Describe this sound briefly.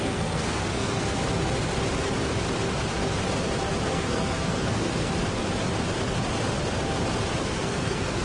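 Steady rush of water pouring through a canyon waterfall, a constant wide hiss and roar with no breaks.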